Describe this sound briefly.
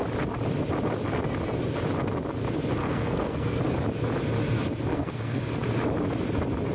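Speedboat under way at speed: a steady engine drone mixed with rushing water from the hull and wake, and wind buffeting the microphone.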